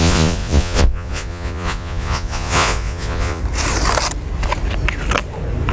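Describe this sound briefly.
Irregular clicks, knocks and crackling over a low steady rumble.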